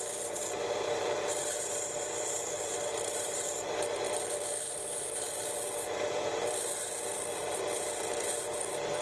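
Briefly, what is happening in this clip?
Homemade belt-driven wood lathe running steadily while a hand-held tool rubs and scrapes against the spinning wooden workpiece, giving a dry rasping noise.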